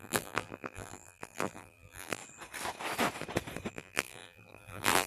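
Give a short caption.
Footsteps and rustling handling noise as a phone camera is carried.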